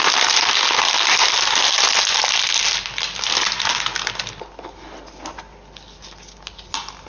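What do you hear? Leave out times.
Packaging wrap being handled and unwrapped from iMac accessories.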